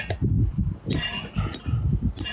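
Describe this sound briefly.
A hammer striking the spine of a large knife again and again to drive it through a huge catfish behind the head.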